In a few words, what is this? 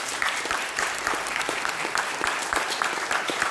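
crowd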